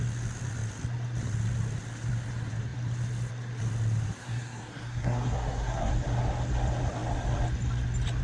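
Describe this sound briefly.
Drill press running with a bit drilling into a steel pin.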